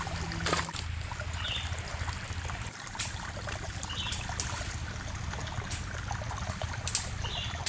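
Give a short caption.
Wood being handled on a forest floor: about half a dozen sharp knocks and cracks of sticks and logs, spread through, over a steady hiss. A few faint short chirps sound in between.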